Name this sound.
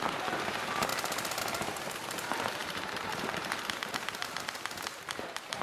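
paintball marker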